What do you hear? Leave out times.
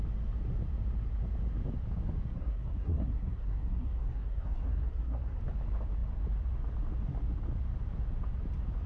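Steady low rumble of a car driving on a road, heard inside the cabin: tyre, engine and wind noise.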